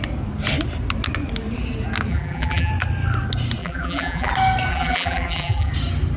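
Crinkling and tearing of a Kinder Joy egg's foil wrapper being peeled off by hand: scattered sharp crackles, the loudest a tear about five seconds in.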